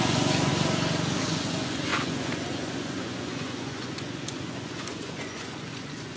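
A motor vehicle engine running steadily and fading away, with a single sharp click about two seconds in.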